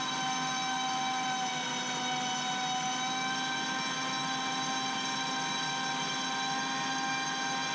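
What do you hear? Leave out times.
LDpower 2305 2600kv brushless FPV racing motor spinning a Crazy Pony 5052 propeller on a thrust test stand, a steady whine made of several pitched tones.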